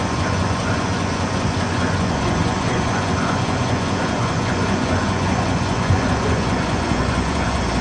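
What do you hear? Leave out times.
Diesel railcar's engine idling steadily at the platform.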